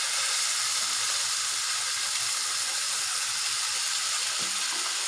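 Marinated chicken pieces sizzling with a steady hiss as they go into a hot pan of onion-tomato masala.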